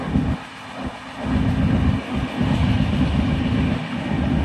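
Moving passenger train running along the track, heard from its open window, with irregular low gusts of wind buffeting the microphone.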